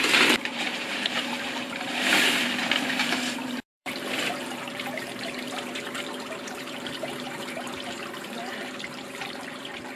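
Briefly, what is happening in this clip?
Paper pinwheels rustling and crinkling in repeated bursts as they are picked up from a pile and set out.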